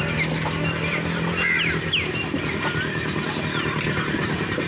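Rural outdoor ambience: a faint steady low hum, with a few short bird chirps about one and a half seconds in.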